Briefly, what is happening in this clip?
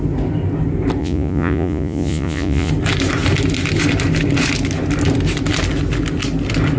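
Baking paper crinkling and rustling as hands fold it around a block of homemade butter.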